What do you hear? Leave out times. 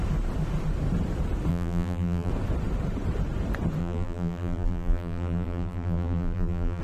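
Wind buffeting the microphone of a moving vehicle as a steady loud rumble, with a low steady hum running underneath.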